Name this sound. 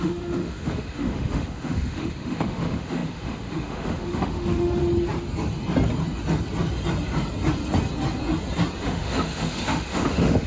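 steam train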